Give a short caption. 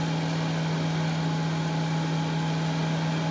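A steady low hum from a running motor, holding one constant pitch without change.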